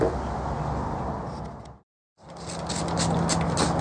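A low steady hiss fades out, and after a brief break a hand trigger sprayer squirts in quick repeated pumps over a low steady hum. The sprayer is rinsing an aluminum part with distilled water after degreasing.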